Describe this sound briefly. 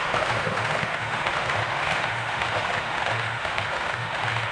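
Märklin model freight train running past on its track: a steady clatter of many small metal wheels with rapid clicks over the rail joints, over a low steady hum. Part of the rattle is the locomotive's sliding centre-rail pickup shoe (the 'ski'), which gives the train its particular sound.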